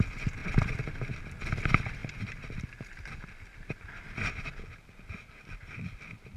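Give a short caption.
Mountain bike rolling fast down a dirt trail: tyres rumbling over dirt and leaves, with the bike rattling and knocking over bumps.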